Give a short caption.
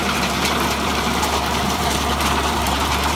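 TVT 190 branch chipper running off a tractor's PTO, the tractor engine and spinning chipper steady and loud while branches are fed through it.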